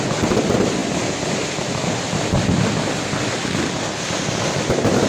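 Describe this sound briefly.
Strings of firecrackers going off without a break, a dense rapid crackle of bangs throughout.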